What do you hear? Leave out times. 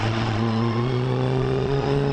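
Fun Cup race car's engine heard from inside the cockpit, holding a steady low engine speed for about half the time.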